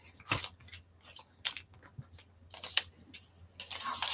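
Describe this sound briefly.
Ink blending brush scrubbed in quick circles over cardstock, laying pink ink onto a paper flower.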